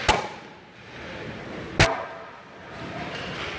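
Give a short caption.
Ice hockey warm-up shots: pucks and sticks knocking and cracking.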